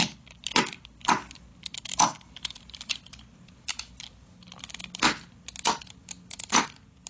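Metal screwdriver striking small plastic LEGO bricks: sharp clicking knocks, four in quick succession, a pause with only faint ticks, then three more near the end.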